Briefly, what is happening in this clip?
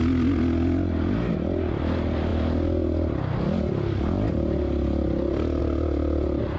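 The single-cylinder four-stroke engine of a 2007 Suzuki RM-Z450 motocross bike runs under race throttle, revving up and down through turns and straights.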